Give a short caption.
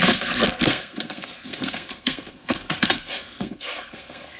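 A few light clicks and knocks.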